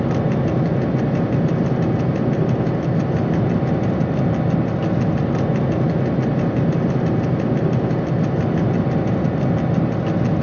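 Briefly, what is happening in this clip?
Diesel engine of a Dr12 locomotive running steadily, heard from inside the cab as the train rolls slowly along.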